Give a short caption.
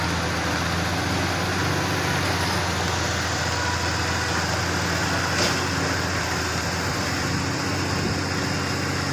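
Heavy diesel engines of road-paving machinery, an asphalt paver and a tandem road roller, running steadily with a continuous low drone.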